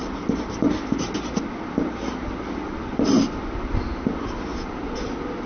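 Pencil writing on drawing paper: a run of short scratching strokes and light taps of the tip, the loudest stroke about three seconds in.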